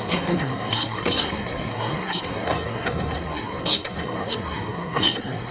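Hydraulic briquetting press running with a steady hum while compacting metal chips into briquettes. About a dozen sharp metallic clinks come at irregular intervals over the hum, from the chips and pressed briquettes.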